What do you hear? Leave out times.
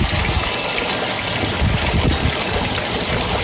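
Garden pond fountains trickling and splashing steadily.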